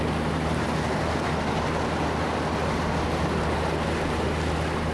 龍門村, Huxi Township - At the beach
At the beach, sound of the Waves, There are boats on the sea
Zoom H2n MS+XY